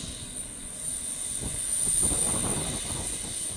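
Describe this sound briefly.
Twin turbofan jet engines of an Embraer KC-390 military transport running, a steady jet noise that swells and eases in loudness.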